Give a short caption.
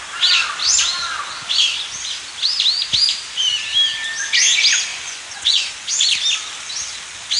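Small songbirds chirping busily.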